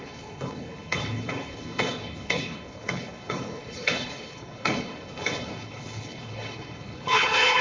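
Water glugging out of the neck of a tipped plastic bottle as dirty water is poured into a homemade sand-and-charcoal filter, about two glugs a second. A vehicle horn honks near the end.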